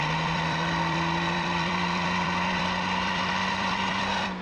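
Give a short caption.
Toyota Altezza's 1G-FE straight-six running through an Apexi aftermarket exhaust, heard close at the tailpipe.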